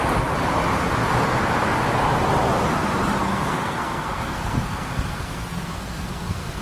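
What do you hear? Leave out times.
Road traffic.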